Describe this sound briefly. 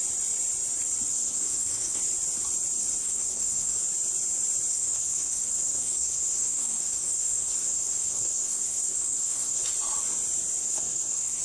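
Steady high hiss of a cordless butane soldering iron, running as wires are soldered to a DIN connector.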